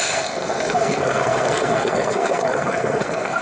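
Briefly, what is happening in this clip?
Scuba diver breathing through a regulator underwater.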